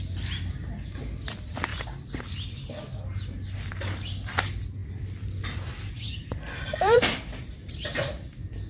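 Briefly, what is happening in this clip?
Small birds chirping over and over, over a low steady hum.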